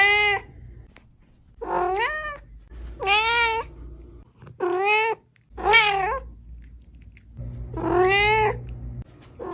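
A cat meowing over and over, about eight separate meows, each under a second long and rising then falling in pitch.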